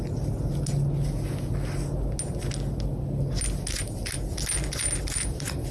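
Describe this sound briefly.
Light metallic clicks and clinks from a threaded metal cord strain-relief fitting and its locknut being handled and turned in gloved hands. The clicks come scattered.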